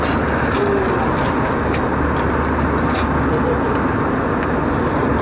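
Steady cabin noise of an Airbus A320 airliner in flight, with a low hum underneath. A few faint clicks come from a drinks can and a foil meal tray being handled on the seat-back tray table.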